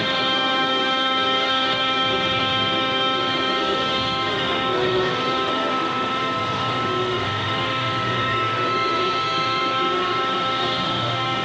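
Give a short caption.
Radio-control model airplane engine running steadily in flight, a high, buzzing note whose pitch drifts slightly as the plane manoeuvres.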